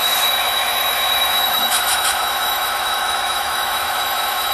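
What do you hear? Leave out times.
A steady mechanical hum with a thin high whine running under it, and a few faint brief whirs or clicks now and then.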